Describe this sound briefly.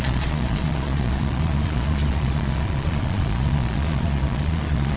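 Steady low rumble of city road traffic.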